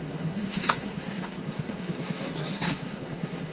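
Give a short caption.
Scattered light clicks and ticks as a fishing pole and tackle are handled.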